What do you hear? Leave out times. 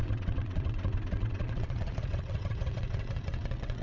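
UTB 445 tractor's diesel engine running at idle with a steady, rapid beat of firing pulses.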